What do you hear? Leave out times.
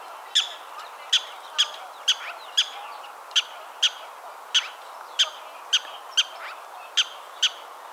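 Black-tailed prairie dog calling.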